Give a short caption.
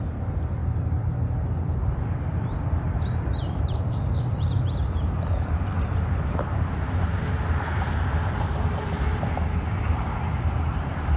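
Steady high-pitched chorus of crickets and other insects, over a steady low rumble.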